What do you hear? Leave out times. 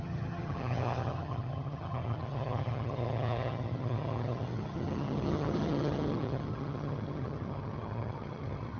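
Saab 340's twin General Electric CT7 turboprops running at low power as the aircraft lines up.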